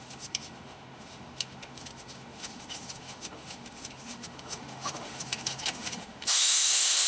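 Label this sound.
cordless ratchet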